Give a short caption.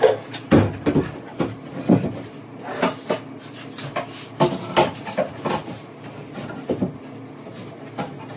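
Irregular wooden knocks and clatters, the sound of cabinet boxes and tools being handled and bumped during cabinet installation.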